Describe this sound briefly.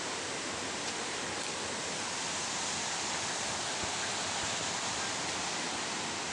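River rapids and small cascades rushing over rock ledges: a steady, even rush of water.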